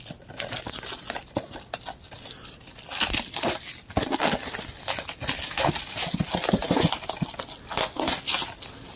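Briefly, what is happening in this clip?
Plastic shrink wrap on a steelbook case being torn and peeled off.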